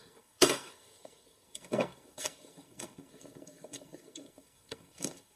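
Handling clatter: a sharp click about half a second in, then scattered lighter clicks and taps, from a metal pick working the valve in an AC compressor's aluminium port and a glass measuring jug being set down and picked up.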